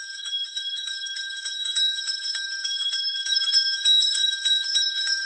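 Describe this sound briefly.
A school bell ringing continuously with rapid, closely spaced clapper strikes over a few steady ringing tones, growing gradually louder.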